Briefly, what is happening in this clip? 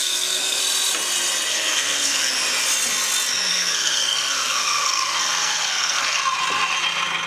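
Porter-Cable circular saw with a diamond blade cutting through a granite countertop slab, wet, with water running onto the blade: a steady, loud, high whine.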